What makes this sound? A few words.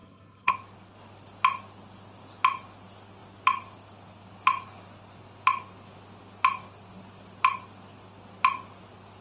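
metronome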